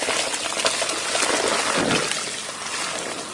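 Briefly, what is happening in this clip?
Dry red dirt powder being poured into and worked by hand in a basin of water.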